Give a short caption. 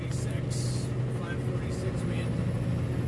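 Heavy truck's diesel engine heard from inside the cab while driving, a steady low drone that eases off and builds again a few times.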